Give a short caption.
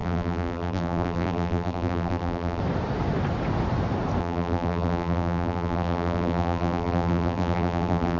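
Vehicle driving on a dirt forest road.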